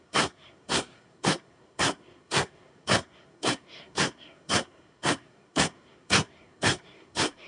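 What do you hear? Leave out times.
Kapalabhati (skull-shining breath).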